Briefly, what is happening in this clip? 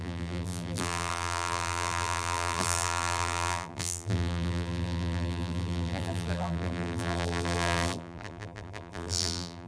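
A bean-to-cup coffee machine making a coffee. It gives several short high beeps.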